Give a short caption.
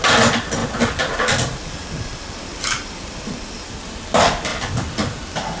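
Irregular plastic clacks and knocks from a toy play kitchen being handled: toy dishes, utensils and little doors bumping.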